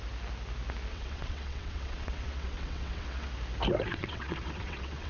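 Steady low hum and hiss of an old optical film soundtrack. About three and a half seconds in comes a single sudden splash into water, followed by scattered small crackles.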